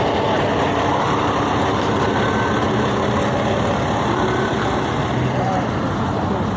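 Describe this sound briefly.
Steady low hum of idling vehicle engines, fire trucks among them, with scattered voices of people talking in the background.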